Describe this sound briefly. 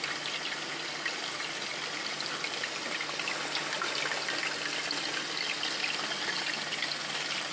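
Aquarium water trickling and bubbling, with many small ticks over a faint steady hum.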